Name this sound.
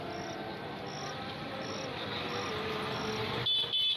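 insect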